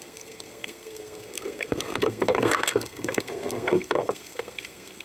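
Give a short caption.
Water sloshing and gurgling around a camera dipped underwater, in irregular bursts.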